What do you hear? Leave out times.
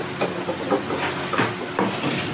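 Clicks and scrapes of steel locking pliers and a threaded screw being handled against a pine ring segment.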